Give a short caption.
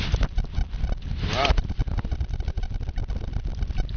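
Wind buffeting the microphone in a steady low rumble, with choppy water around a kayak.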